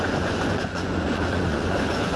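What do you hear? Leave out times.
Passenger train carriages rolling on the rails: a steady rumble and rattle of wheels on track, with scattered clicks from the rail joints, heard at an open carriage window.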